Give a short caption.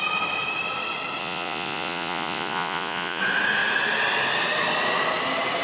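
Nuremberg U-Bahn metro train accelerating past the platform. Its traction motors give a whine of several tones that climbs steadily in pitch, over the continuous rumble of the wheels on the rails.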